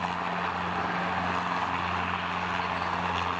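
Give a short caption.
Light mustering helicopter flying low, its rotor and engine giving a steady drone with a deep hum underneath.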